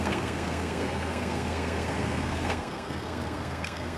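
Pot of chicken, potatoes and carrots simmering in broth: a steady bubbling noise with a low hum underneath and a few faint clicks.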